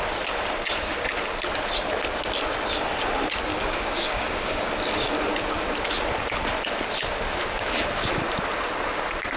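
A person eating mutton curry with rice by hand, heard close up: chewing, with many short sharp clicks scattered throughout.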